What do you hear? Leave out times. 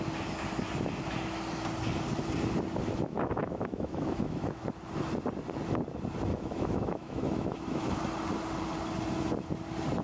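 Engine of a 1999 International digger derrick truck running steadily and driving the hydraulics that swing and lower the boom and auger.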